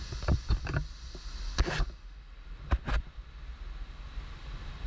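Steady rush of a large waterfall pouring into its plunge pool, with low wind buffeting on the microphone in the spray. Several sharp knocks land in the first three seconds.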